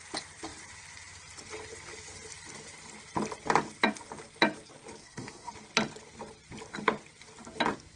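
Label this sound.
stirring spoon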